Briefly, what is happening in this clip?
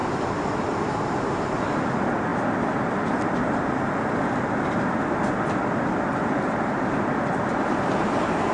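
Steady cabin noise inside an Airbus A330 in flight: an even rush of airflow and engine noise.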